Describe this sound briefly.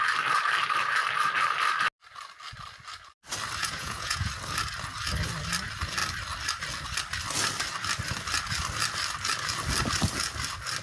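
Cicadas buzzing in a dense chorus.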